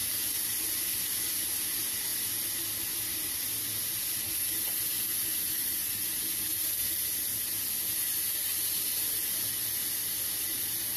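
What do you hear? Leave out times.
Beef satay skewers sizzling in a grill pan over a gas burner: a steady hiss that does not let up.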